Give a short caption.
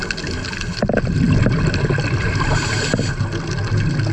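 A scuba diver breathing through a regulator underwater.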